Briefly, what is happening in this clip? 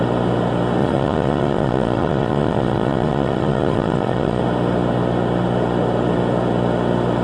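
Steady analog-horror static hiss over a low droning hum, VHS-style tape noise that stays level throughout.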